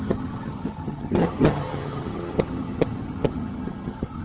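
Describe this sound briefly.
Trials motorcycle engine ridden at low speed, blipped sharply several times, each rev sweeping up and falling away.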